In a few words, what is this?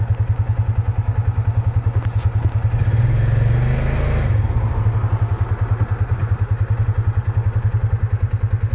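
UTV engine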